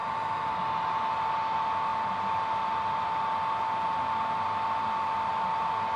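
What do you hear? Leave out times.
Hair dryer blowing steadily with a high, even whine, heating the back of a Samsung Galaxy A20s to soften the adhesive under its camera glass.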